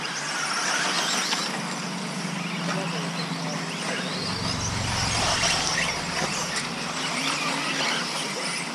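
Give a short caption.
Electric 1/10 two-wheel-drive RC buggies racing on an astroturf track: a steady hiss of tyres and motors with faint rising and falling motor whines.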